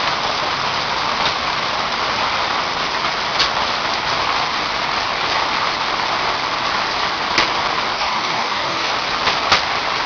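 Heavy thunderstorm rain pouring steadily onto the ground, with a few sharp ticks of hailstones striking hard surfaces, about four spread through.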